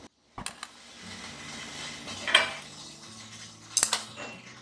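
Metal cookware clattering at a stove-top steamer: a loud scraping rush about halfway through and a sharp metal clink about a second and a half later.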